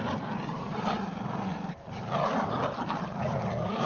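Dogs growling steadily while pulling in a tug-of-war, with a short break about two seconds in.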